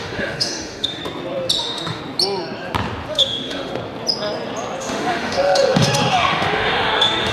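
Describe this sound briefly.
Live high-school basketball game in a gymnasium: a basketball dribbled on the hardwood floor, short high sneaker squeaks, and indistinct shouting from players and spectators, echoing in the hall.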